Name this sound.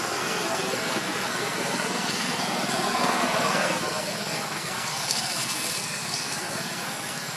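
road traffic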